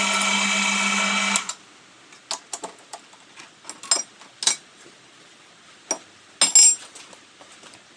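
Milling machine spindle and motor running steadily with a hum, then stopping about a second in. Scattered metallic clicks and knocks follow as parts are handled at the rotary table's chuck, the loudest a sharp clank near the end.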